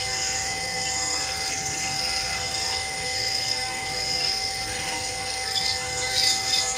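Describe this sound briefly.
Forest ambience.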